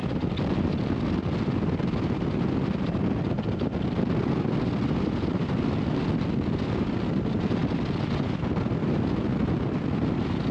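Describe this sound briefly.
Motorboat running at speed across a lake: a loud, steady rush of wind on the microphone with the boat's engine running underneath.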